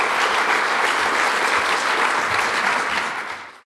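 Audience applauding steadily, then cut off suddenly near the end.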